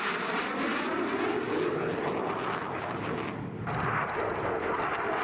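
Panavia Tornado GR4 jet's twin RB199 turbofans running loudly on a low pass, the pitch gliding as it goes by. The sound changes abruptly about four seconds in.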